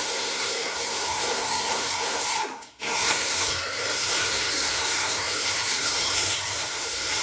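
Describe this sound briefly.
Air-powered DA (dual-action) sander with 40-grit paper rubbing down fine body filler (stopper) on a mower deck: a steady whine over hissing air.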